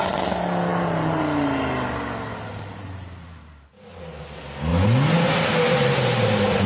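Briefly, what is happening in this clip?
Nissan 370Z Nismo's 3.7 V6 revving through an Armytrix cat-back exhaust.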